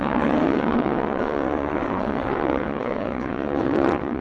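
Fighter-jet noise from an F-22 Raptor's two Pratt & Whitney F119 turbofan engines during a display pass: a loud, steady jet noise that swells briefly, with a sharp crackle, about four seconds in.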